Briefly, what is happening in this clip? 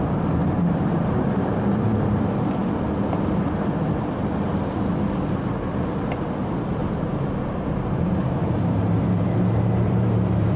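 A car engine running steadily amid street traffic noise.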